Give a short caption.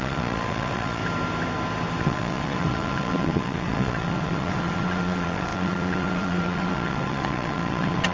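Steady low drone of a large ship's engine passing close by, with a steady higher hum over it and a few brief clicks.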